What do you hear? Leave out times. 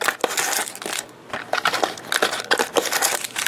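Plastic shrink wrap crinkling and tearing while a cardboard trading-card box is opened and its wrapped packs are handled, making a busy run of small crackles and taps.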